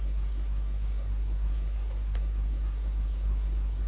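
Steady low electrical mains hum, with two faint clicks close together about two seconds in.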